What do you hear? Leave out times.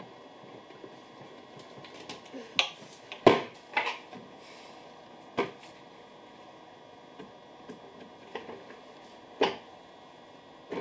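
Scattered light clicks and knocks of a two-tier lazy Susan's wooden shelves and chrome centre pole being handled and fitted into a corner cabinet.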